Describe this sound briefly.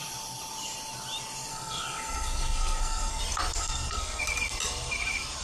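Outdoor ambience of birds chirping and insects.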